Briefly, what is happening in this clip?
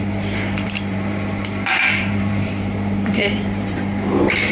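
Metal parts and tools clinking and knocking on a steel workbench as a laser welding gun and its nozzle tips are handled, with a few sharp clicks and short rustling bursts. A steady low electrical hum runs underneath.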